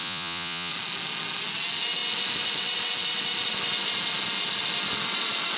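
Electric drill boring a hole through a car's plastic rear bumper, running steadily at high speed with a high whine. Near the end it is released and winds down.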